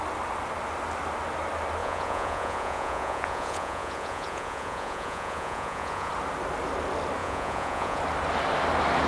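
Class 158 diesel multiple units approaching on the line: a steady distant sound of diesel engines and wheels on rail that grows louder over the last second or so.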